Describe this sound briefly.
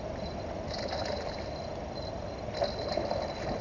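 Steady rush of river water.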